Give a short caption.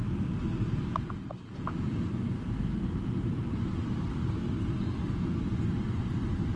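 Steady low rumble of a car driving slowly over a gravel lot, heard from inside the cabin.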